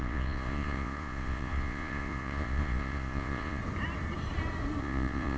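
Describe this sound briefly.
Ride noise from a motorcycle at road speed: the engine running under a steady low rush of wind and road noise.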